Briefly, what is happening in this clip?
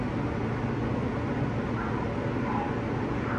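Inside a New York City subway car on the L train: the steady rumble and hiss of the train running along the tracks, even in level throughout.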